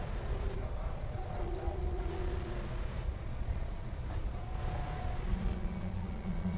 Ascolto il tuo cuore, città. I listen to your heart, city. Several chapters **SCROLL DOWN FOR ALL RECORDINGS** - Summer afternoon with cello in background in the time of COVID19 Soundscape
"Summer afternoon with cello in background in the time of COVID19" Soundscape
Chapter CXV of Ascolto il tuo cuore, città. I listen to your heart, city
Tuesday, July 7th 2020, one hundred-nineteen day after (but day sixty-five of Phase II and day fifty-two of Phase IIB and day forty-six of Phase IIC and day 23rd of Phase III) of emergency disposition due to the epidemic of COVID19.
Start at 7:31 p.m. end at 8:21 a.m. duration of recording 50’00”